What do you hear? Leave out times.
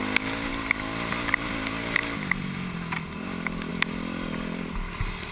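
Dirt bike engine heard up close from the bike, revving up and down as the rider works the throttle.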